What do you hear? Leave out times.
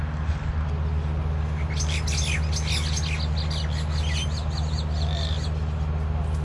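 Birds chirping outdoors over a steady low background rumble.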